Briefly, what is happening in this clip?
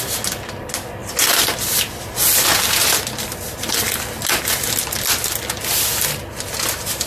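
Plastic mailing bag crinkling and tearing as it is cut open with a knife and a plastic-wrapped roll is pulled out of it. Irregular rustles and crackles, with some sharp snaps.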